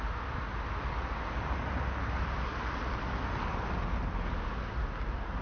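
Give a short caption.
Outdoor street ambience recorded while walking: passing road traffic over a steady low rumble.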